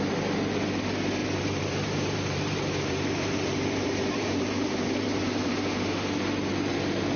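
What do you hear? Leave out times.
Tractor-driven soybean thresher running: the Farmtrac tractor's engine and the spinning thresher drum give a loud, steady drone.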